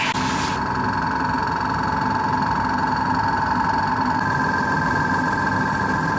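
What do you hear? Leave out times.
Airbrush spraying paint.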